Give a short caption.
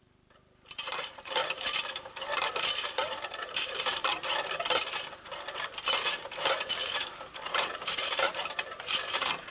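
Hand-cranked kinetic sculpture of wire rods, a tin box and a brass dish clattering.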